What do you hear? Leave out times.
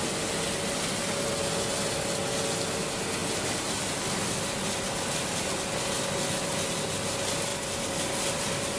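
High-speed PVC cling film cast line and winder running: a steady, loud machine noise with a constant hum and a whine that fades in and out.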